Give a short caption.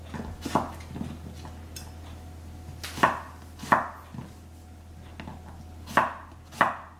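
Santoku knife chopping yellow squash into half moons on a wooden cutting board. The blade strikes the board in sharp single knocks, mostly in groups of two or three.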